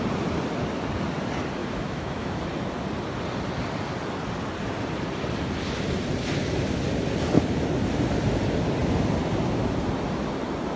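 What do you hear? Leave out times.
Ocean surf breaking and washing up a sandy beach, a steady rush, with wind buffeting the microphone.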